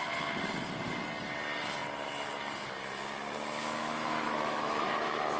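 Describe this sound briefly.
A paramotor's backpack engine and propeller running overhead with a steady buzzing note.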